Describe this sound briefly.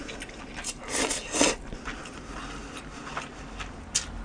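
A person eating spaghetti close to the microphone.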